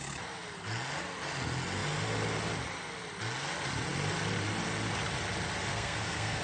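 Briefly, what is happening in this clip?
Yanmar FX335 compact tractor's diesel engine running under load as it pushes through a small tree.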